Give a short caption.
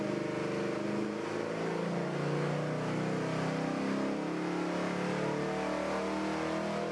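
All-aluminum 427 big-block Chevy V8 with a hydraulic roller cam running on an engine dyno: it idles.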